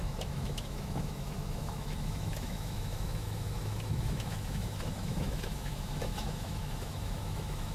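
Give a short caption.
A Dacia Duster driving over a rough dirt and gravel track, heard from inside the cabin: a steady low engine and road hum with scattered clicks and knocks.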